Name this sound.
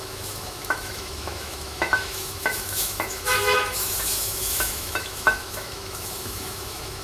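sizzling oil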